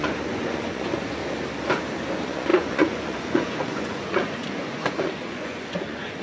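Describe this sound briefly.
Walt Disney World Mark VI monorail train moving past the platform with a steady rumble.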